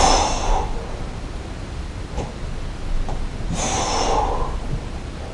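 A man's two forceful exhalations of exertion, about four seconds apart, while working on a pull-up bar.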